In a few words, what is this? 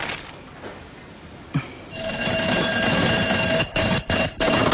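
alarm bell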